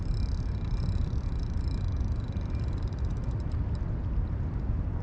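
Wind rumbling on the camera microphone, with quick bursts of rapid clicking from a spinning fishing reel as a hooked lake sturgeon is played. The clicks come about three and a half seconds in and again near the end.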